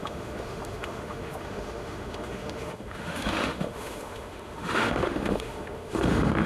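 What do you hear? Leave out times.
Coconut milk pouring into a large pot of simmering fish curry, a steady liquid hiss.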